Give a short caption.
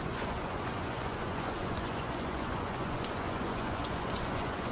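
Steady gentle rain: an even hiss with scattered individual drops ticking through it.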